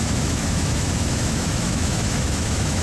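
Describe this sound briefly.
Floodwater pouring over a concrete dam's spillway and crashing into the plunge pool below: a steady, loud, unbroken rush with a deep low rumble.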